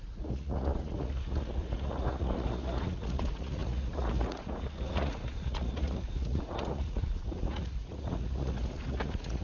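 Mountain bike ridden fast down a dirt trail: wind buffeting the on-bike camera microphone as a steady low rumble, with tyres scrubbing over the dirt in repeated surges and many short clicks and rattles from the bike over bumps.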